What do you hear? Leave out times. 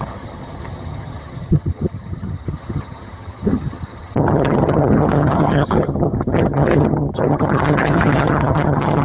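Soft outdoor hiss with a few faint knocks.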